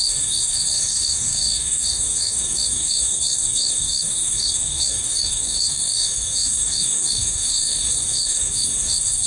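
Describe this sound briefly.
Crickets chirping in a fast, steady pulse over a high insect hiss.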